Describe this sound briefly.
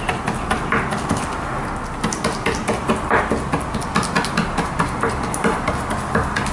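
Kitchen handling sounds as raw boneless chicken thigh is prepared on a cutting board.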